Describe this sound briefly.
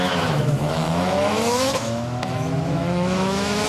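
Two drag-racing cars' engines at full throttle as they pull away down the strip, their pitch climbing through the gears with breaks at each shift.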